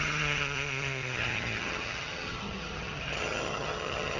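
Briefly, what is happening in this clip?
Racing kart engine heard from on board, revving up along the straights and dropping off into the corners, its pitch climbing and falling several times.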